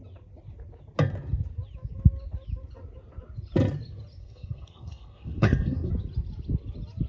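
Three loud knocks about two seconds apart, over chickens clucking.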